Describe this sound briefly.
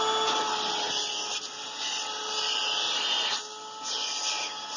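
Vacuum cleaner running with a crevice nozzle sucking over car carpet and upholstery: a steady motor whine over rushing air, its pitch and loudness wavering as the nozzle is moved, with a few sharp knocks of the nozzle against the trim.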